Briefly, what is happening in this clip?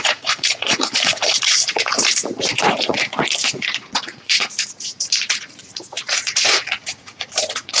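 A Magic: The Gathering booster pack's plastic wrapper crinkling and crackling as it is worked and torn at by hand.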